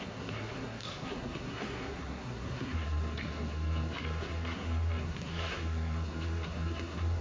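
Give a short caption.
Close-miked chewing of a large burrito: soft, irregular wet mouth smacks and clicks.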